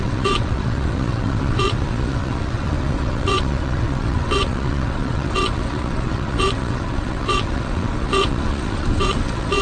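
Snooper Pantera speed-camera detector sounding its alert for a Gatso speed camera: short two-tone beeps that come closer together, from about one every second and a half to about two a second, turning fainter near the end. Steady car engine and road noise inside the cabin underneath.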